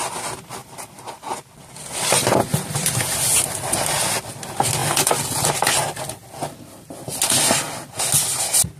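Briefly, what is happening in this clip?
Wallpaper panels being handled and pressed onto a wall by hand: irregular rustling, crinkling and scraping of the paper.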